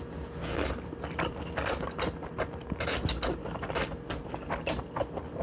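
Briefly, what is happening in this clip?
A person chewing spicy stir-fried instant noodles: mouth sounds of eating, with scattered sharp clicks and a few longer noisy smears.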